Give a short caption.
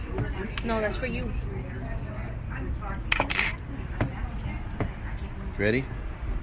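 Cutlery and plates clinking at a dining table.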